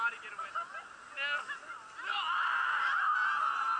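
Raft riders' voices chattering and laughing, then a louder, drawn-out shout from the group in the second half.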